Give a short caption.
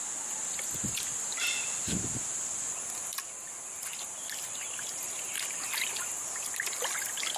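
Water being poured from a vessel over cut fish pieces in a clay pot, splashing and trickling.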